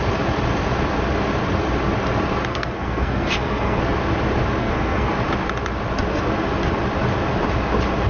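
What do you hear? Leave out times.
Chopped steak sizzling in its juices in a frying pan on an induction hot plate: a steady hiss with scattered sharp ticks. A spatula stirs it and scrapes the meat against the pan.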